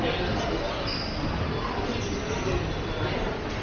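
Shopping-mall ambience: indistinct voices of passers-by and footsteps in a large, echoing hall, steady throughout, with two brief high tones about a second in and near three seconds.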